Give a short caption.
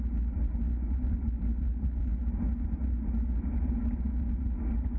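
Steady wind rush buffeting the microphone of a camera riding on a road bicycle at racing speed.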